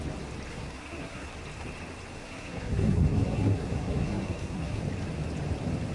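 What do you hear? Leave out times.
Steady rain falling on forest foliage.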